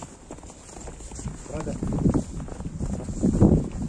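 Footsteps crunching in fresh snow at a walking pace, about two or three steps a second, getting louder in the second half.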